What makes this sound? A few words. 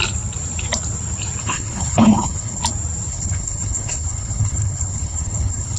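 baby monkey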